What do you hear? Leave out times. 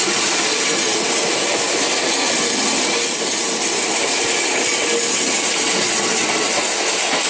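Seibu Railway 101-series electric train pulling into a station past close by, slowing to stop.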